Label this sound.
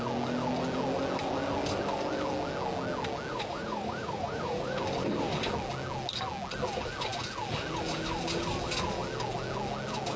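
police siren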